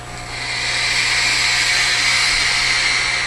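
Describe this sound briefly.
Long draw on a SMOK sub-ohm vape tank with a triple coil firing at 98 watts.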